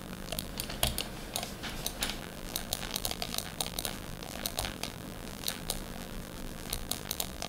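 Computer keyboard keys clicking irregularly, several taps a second with short gaps, over a faint low hum.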